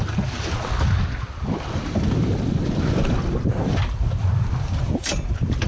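Wind buffeting the microphone on a small boat at sea, with water sloshing against the hull and a few sharp knocks on deck, the sharpest about five seconds in.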